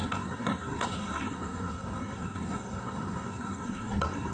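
Metal spoon clinking a few times against a ceramic bowl while stirring chicken pieces in a thick marinade, the loudest clink about a second in and another near the end, over a steady low hum.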